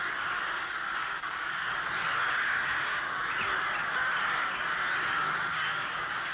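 A large flock of birds calling all at once, a dense, continuous clamour of many overlapping cries.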